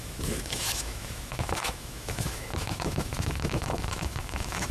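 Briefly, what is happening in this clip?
A paper fact card handled close to the microphone: a run of soft crinkles, rustles and light taps.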